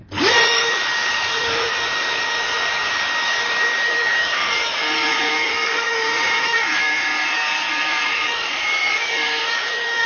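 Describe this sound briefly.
Handheld trim router with a pattern-following bit cutting a curly maple pickup-ring blank.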